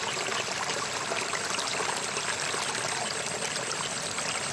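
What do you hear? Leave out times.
Water flowing and trickling steadily in a small rice-field irrigation ditch, with a faint steady high whine above it.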